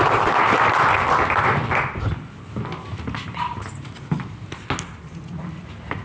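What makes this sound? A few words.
applause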